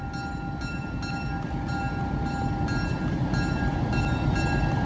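Alco FPA-4 diesel locomotive approaching at low speed, its engine rumble steadily growing louder, while a bell rings with evenly repeated strikes.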